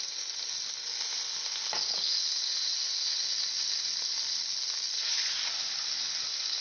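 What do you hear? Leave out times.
Butter sizzling in a hot frying pan as floured mackerel fillets are laid in to pan-fry: a steady high hiss, with a few light knocks.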